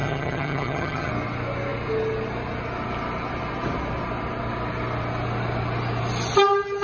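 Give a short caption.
Stationary New York City Subway train humming steadily at the platform.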